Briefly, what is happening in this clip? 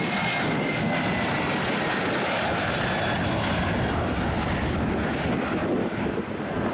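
Boeing 737-800's CFM56-7B turbofan engines at takeoff thrust as the airliner rolls past and climbs away: a loud, steady rushing rumble with a high whine that slides down in pitch as the aircraft goes by.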